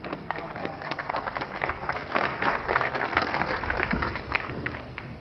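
Audience applauding: a patter of handclaps that swells to its fullest about halfway through and thins out to a few scattered claps near the end.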